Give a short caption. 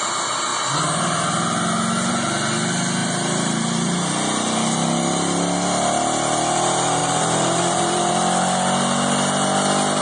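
Dodge Challenger SRT8's Hemi V8 making a wide-open-throttle pull on a chassis dynamometer.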